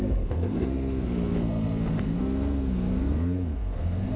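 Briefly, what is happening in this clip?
Off-road buggy's engine revving up and down with the throttle, its pitch rising and falling in several swells over a low rumble.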